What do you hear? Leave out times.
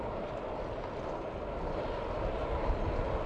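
Wind rushing over an action camera's microphone with road noise from a road bike's tyres on a rough lane: a steady rush with a deep rumble.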